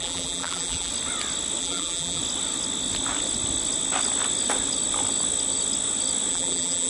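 Steady high-pitched insect chorus that runs without a break, over a low background rumble, with a few short chirps in the first half.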